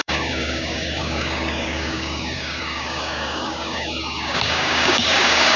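Steady low hum and hiss of room background noise, cut off for an instant just after the start, with two sharp clicks about half a second apart near the end.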